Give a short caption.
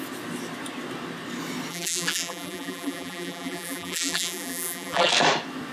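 Sharp clicks and clacks of small hand tools and hookup wire being handled on a soldering bench.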